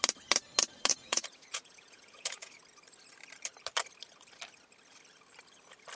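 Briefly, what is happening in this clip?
Hand work on a birdhouse's copper and wood cladding.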